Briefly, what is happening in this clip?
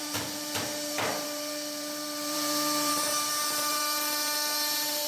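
CNC router spindle running at a steady high pitch as its bit routes a profile into a wooden door panel.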